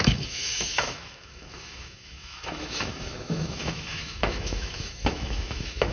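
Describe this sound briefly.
Handling noise on a phone microphone as it is carried: rustling with scattered, irregular clicks and knocks.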